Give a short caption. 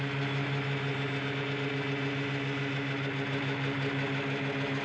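Engine of a slipform kerb-laying machine running steadily at constant speed, an even engine hum with no change in pitch.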